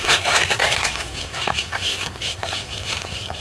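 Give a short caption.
Scissor points punching holes through the bottoms of painted cardboard egg-carton cups: a run of short crunching, crinkling scrapes.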